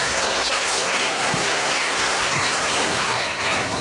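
Audience applauding: many hands clapping together, starting suddenly and holding steady.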